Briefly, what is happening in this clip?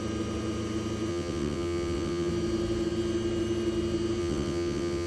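Spindle of a Hardinge VMC-600 vertical machining centre running steadily at about 8,000 rpm: a constant machine hum with a steady tone.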